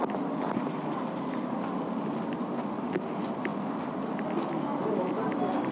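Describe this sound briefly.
Indistinct background voices and a steady murmur, with three sharp clicks or knocks.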